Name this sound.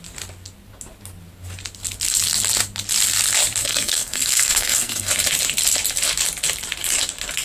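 candy wrapper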